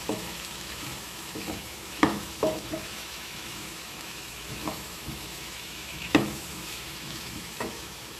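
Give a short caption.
Potato and cucumber pieces sizzling in oil in a metal pan.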